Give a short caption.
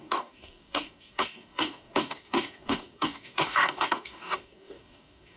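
Kitchen knife tapping against the bottom of a metal baking tray while a baked cauliflower dish is cut into squares.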